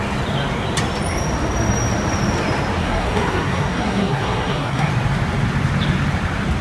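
Street ambience: a steady low hum and background noise, with faint high bird chirps now and then.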